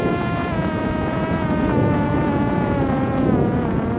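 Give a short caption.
Parrot Disco's brushless electric pusher motor and propeller whining in flight.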